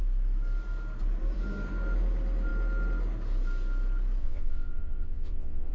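A CAT wheeled machine's diesel engine running, heard from inside the cab, with a backup alarm beeping about once a second that stops near the end.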